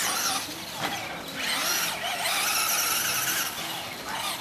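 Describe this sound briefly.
Traxxas Slash RC short-course truck driving hard on dirt: its electric motor and gears whine, rising and falling again and again as it speeds up and slows down, over the scrabble of its tyres.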